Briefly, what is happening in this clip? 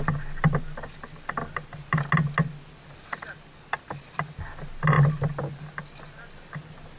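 Small engine of a winged inflatable flying boat idling, with several louder spells.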